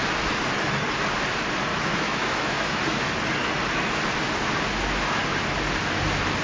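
Hard, steady rain falling on a tin roof and the street, an even hiss of downpour. A low rumble comes up under it near the end.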